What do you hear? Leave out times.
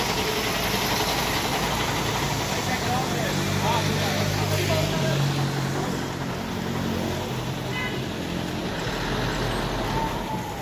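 Heavy road traffic at close range: buses and trucks running in a slow queue.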